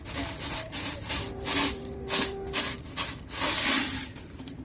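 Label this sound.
snack in jar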